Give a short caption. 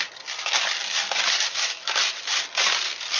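Twist-top pepper grinder crunching black peppercorns.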